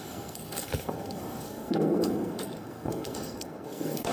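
Firecrackers going off: a sharp bang about a second in and a louder one near the end, with a noisier burst of crackling about two seconds in.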